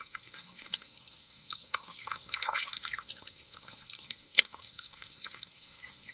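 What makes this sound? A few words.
water splashing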